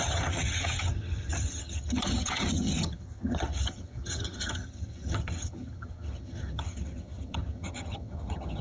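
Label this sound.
paper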